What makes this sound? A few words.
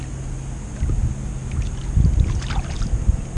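kayak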